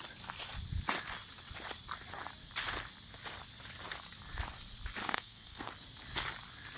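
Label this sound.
footsteps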